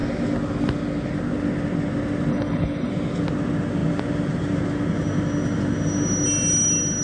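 Romanian LE 060 EA (class 41) electric locomotive running, giving a steady deep electrical hum with machine noise. A thin high whine joins about five seconds in.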